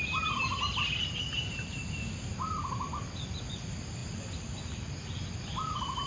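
Birds calling over a steady high insect drone: a short trilled call repeats three times, about two to three seconds apart, with thin higher chirping in the first half. The insect drone cuts out about five seconds in.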